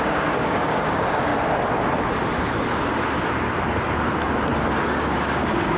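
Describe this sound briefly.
Steady city road traffic noise: a continuous wash of passing cars.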